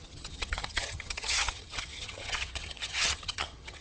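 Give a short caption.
Kitchen sounds while cooking.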